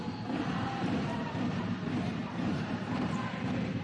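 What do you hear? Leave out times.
Sound of a futsal match in an indoor hall: the ball being kicked and bouncing on the hard court, players calling out and a steady crowd din in the stands, echoing in the hall.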